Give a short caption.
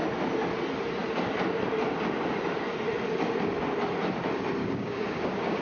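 Seibu 20000 series electric train running along the platform: a steady motor whine over the clatter of wheels on the rail joints.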